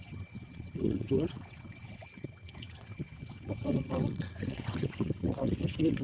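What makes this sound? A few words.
speech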